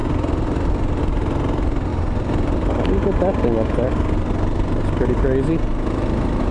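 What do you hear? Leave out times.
Loud, steady wind and road rush picked up by a microphone inside a motorcycle helmet while riding, with the motorcycle's engine running steadily underneath.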